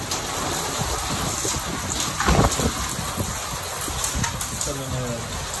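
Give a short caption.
Steady heavy rain falling during a thunderstorm.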